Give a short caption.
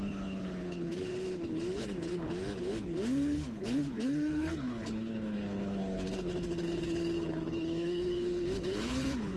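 Yamaha ATV engine heard from the rider's seat, repeatedly revving up and dropping back as the throttle is worked, with a few steady held-throttle stretches between the revs.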